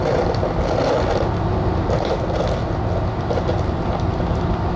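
Steady low background hum with short bouts of rustling and crackling in the first second and a half and again about two seconds in.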